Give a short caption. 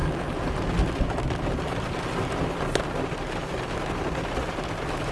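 Thunder rumbling low and steady while rain falls on the car, heard from inside the car.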